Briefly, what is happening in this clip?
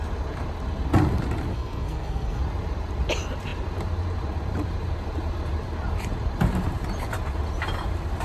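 Garbage truck engine running with a steady low rumble, with scattered knocks and clanks over it.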